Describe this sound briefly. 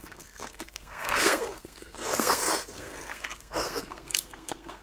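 Close-miked biting, crunching and chewing of a crisp pan-fried stuffed flatbread, with a steady stream of small crackles and a few louder bites.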